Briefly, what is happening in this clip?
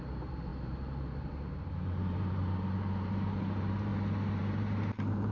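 McDonnell Douglas CF-18 Hornet's twin General Electric F404 jet engines running during its landing rollout.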